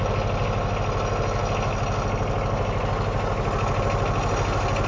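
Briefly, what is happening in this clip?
Kohler 17 hp diesel engine of a Wood-Mizer LT15 sawmill running steadily at an even speed.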